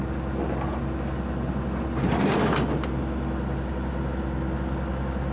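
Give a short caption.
John Deere 1470 combine harvester running with a steady hum of engine and drives.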